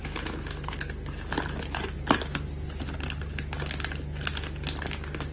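Brown paper parcel wrapping crinkling and scratching as it is cut and worked open with a small utility knife, in irregular scrapes with one sharper snap about two seconds in.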